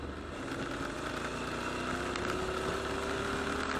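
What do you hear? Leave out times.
Motorcycle engine running under way, its pitch rising and falling several times as the revs change, over a steady rush of wind and road noise.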